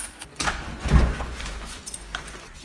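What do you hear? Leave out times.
Keys jangling and a key working an apartment front-door lock, with a run of metallic clicks from the lock and handle.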